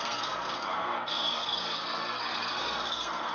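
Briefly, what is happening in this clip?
Small bench grinder running, its abrasive wheel grinding steadily on a piece of steel held against it. The owner says the grinder has a bad motor.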